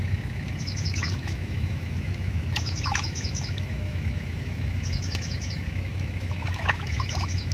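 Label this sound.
water splashing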